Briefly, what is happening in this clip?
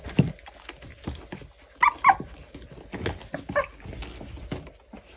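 Young Labrador puppies, about eighteen days old, giving short high-pitched whimpers.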